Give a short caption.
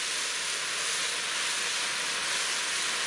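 Diced vegetables sizzling in a hot cast-iron Dutch oven: a steady, even hiss.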